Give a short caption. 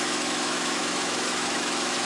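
Hydraulic power unit of a homemade firewood processor, its motor and pump running steadily.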